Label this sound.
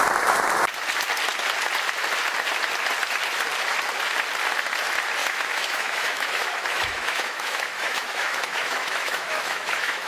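audience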